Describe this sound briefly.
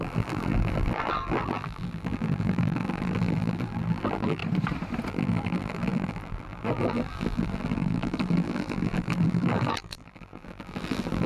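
Longboard wheels rolling over paving slabs, heard from a camera mounted on the board: a continuous rumble with sharp knocks now and then.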